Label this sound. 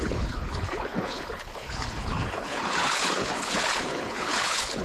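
wading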